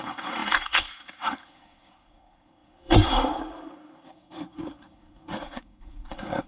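A single sharp shot from an AR-15 fitted with a Can Cannon launcher, firing a can downrange about three seconds in, with a short fading echo. A few clicks and crunches of handling come before it.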